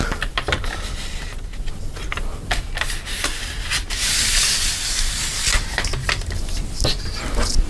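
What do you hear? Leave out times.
Handling noise from a hand-held camera being moved and repositioned.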